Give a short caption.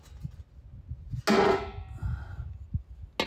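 Water dripping and splashing while a plastic colander or dish basin is washed and handled.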